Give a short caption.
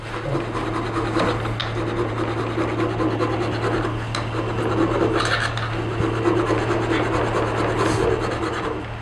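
Hand tool scraping and rubbing against a metal hinge fitting in a door frame.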